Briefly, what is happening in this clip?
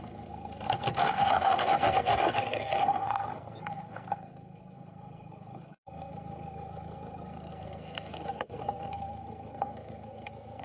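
Car engine running slowly while its tyre rolls over objects on gravel and crushes them.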